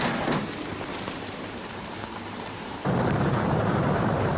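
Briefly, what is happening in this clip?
Steady heavy rain on an old film soundtrack.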